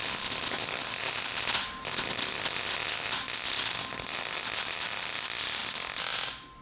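Arc welding on a steel go-kart frame: the welding arc crackling and hissing steadily, with a short break just before two seconds in, and stopping about six and a half seconds in.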